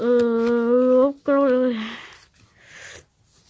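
A boy humming two held notes, the second sliding down in pitch at its end, followed by a couple of soft breathy noises.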